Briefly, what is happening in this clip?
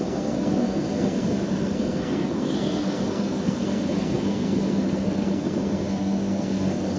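Kubota DC70 rice combine harvester's diesel engine running steadily with a constant low hum.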